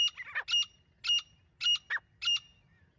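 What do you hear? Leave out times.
Francolins (teetar) calling.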